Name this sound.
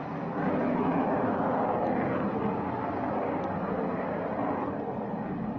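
train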